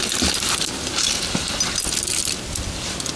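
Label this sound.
climbing gear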